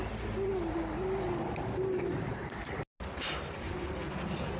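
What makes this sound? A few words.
child hooting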